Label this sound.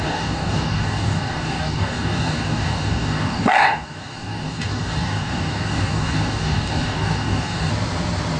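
dog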